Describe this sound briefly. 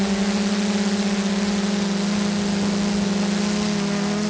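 Multirotor drone's electric motors and propellers heard from the onboard camera: a steady hum with overtones.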